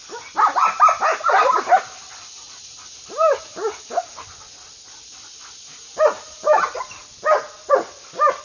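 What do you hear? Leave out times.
Puppy barking over and over: two short dense flurries first.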